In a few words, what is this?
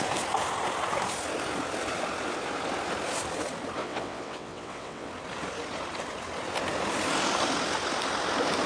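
ocean waves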